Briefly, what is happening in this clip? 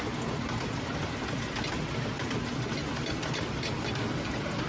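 Narrow-gauge steam train heard from an open carriage while running: a continuous rumble from wheels on the track, with frequent irregular sharp clicks.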